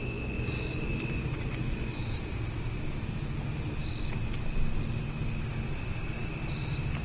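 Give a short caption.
A steady chorus of insects, several high-pitched trills layered together, one of them pulsing.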